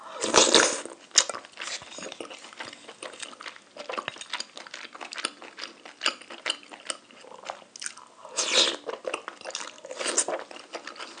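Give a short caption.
Close-up eating sounds of rabokki: wet chewing with many small clicks. A few louder moments stand out.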